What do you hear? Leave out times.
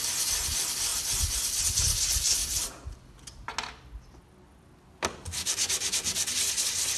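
Hand sanding with a perforated sanding disc rubbed back and forth against the work on a bench.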